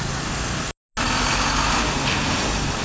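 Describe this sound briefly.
Street traffic: car and minibus engines running as they pass close by, over a steady low road rumble.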